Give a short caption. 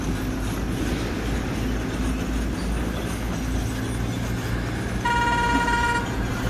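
Kobelco hydraulic excavator's diesel engine running steadily as the machine digs and swings.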